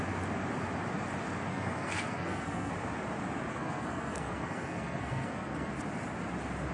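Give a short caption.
Steady noise of road traffic.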